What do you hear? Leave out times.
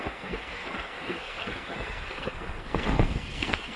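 Tennessee Walking Horse wading through a shallow creek: hooves splashing and sloshing in the water at an irregular pace, with wind rumbling on the microphone.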